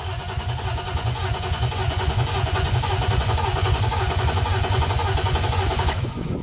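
Starter motor cranking a BMW M52 inline-six with its ignition coils unplugged, so the engine turns over in an even rhythm without firing while oil pressure builds. The cranking stops suddenly about six and a half seconds in.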